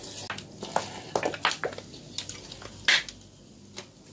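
Light clicks and taps of a fish sauce bottle being capped and handled, with one sharper click about two and a half seconds in.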